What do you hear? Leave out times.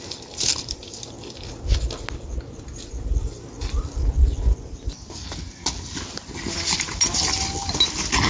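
Footsteps crunching and scuffing on stony ground, faint and irregular.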